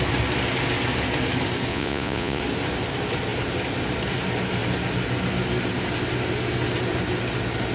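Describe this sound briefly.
N gauge model trains running on the layout: a steady hum of small electric motors and wheels on the track.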